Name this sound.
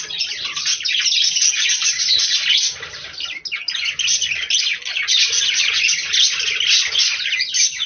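budgerigar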